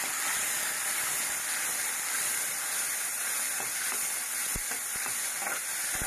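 Chopped tomatoes and green chillies sizzling in hot oil in a kadhai: a loud, steady frying hiss. A few light knocks come in the second half.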